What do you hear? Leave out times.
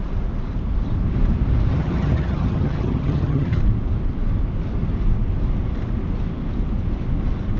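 Wind buffeting the microphone of a camera riding along on a moving bicycle: a steady, low rumbling noise that swells and eases.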